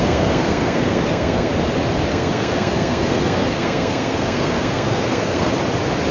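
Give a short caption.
Ocean surf breaking and washing on the shore: a steady rush of water noise that swells and eases slowly.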